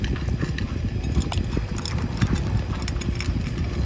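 Anatolian shepherd dogs eating dry food from bowls: many small irregular crunches and clicks over a low rumble.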